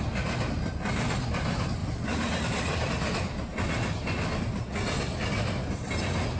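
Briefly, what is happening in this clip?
Double-stack intermodal train's well cars rolling past: a steady, loud rumble and clatter of steel wheels on the rails, with a run of clicks as the wheels pass.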